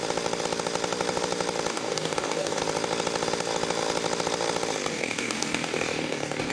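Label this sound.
chainsaw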